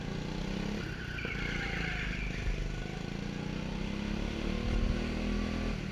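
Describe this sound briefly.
Go-kart engine heard from the driver's helmet, revving up and dropping off again and again as the kart laps the track. Tyres squeal briefly at several points.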